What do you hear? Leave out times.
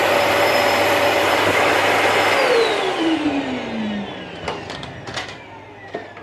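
Bagless Electrolux UltraFlex canister vacuum running with its high-wattage motor.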